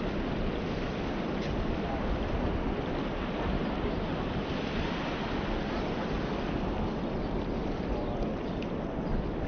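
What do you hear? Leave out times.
Steady wind buffeting the microphone over small waves lapping at the water's edge of a sandy shore.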